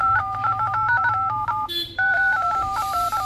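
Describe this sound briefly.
Dual-tone keypad beeps from a Redmi 9A/9C smartphone's phone dialer as digits are tapped in quickly, in two runs with a short pause between them, over a steady low hum.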